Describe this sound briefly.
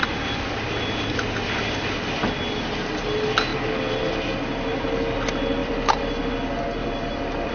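Heavy truck engine running steadily, with scattered sharp clicks of plastic toy parts being handled.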